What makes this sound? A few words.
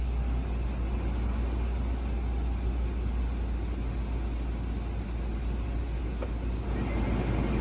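car blower fan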